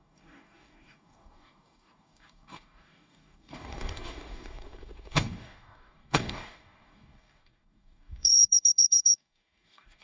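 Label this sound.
shotgun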